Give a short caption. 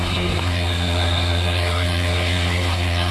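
Farm tractor's diesel engine running steadily under load.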